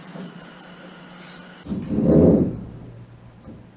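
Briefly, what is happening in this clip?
Electric hand planer spinning up and running with a steady whine as it shaves the plywood sheer edge of a boat hull.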